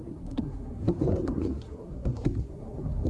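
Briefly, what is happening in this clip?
Sea water lapping and slapping against a plastic sit-on-top kayak hull, uneven and low-pitched, with many small knocks and clicks scattered through it.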